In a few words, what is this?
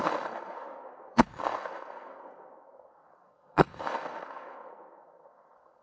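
pistol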